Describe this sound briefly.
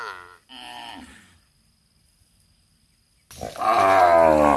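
Cattle mooing.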